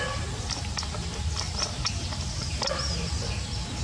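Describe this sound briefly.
Outdoor ambience.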